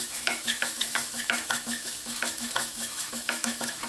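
A wooden spatula stirring chopped okra as it fries in a non-stick pan: quick, regular scraping strokes, several a second, over a light sizzle.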